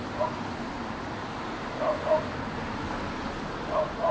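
Short, high, yapping calls, coming in ones and twos every second or two over a steady hiss.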